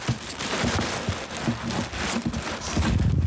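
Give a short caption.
Clear plastic sheeting rustling and crinkling as it is gathered up and handled, with scattered taps and knocks.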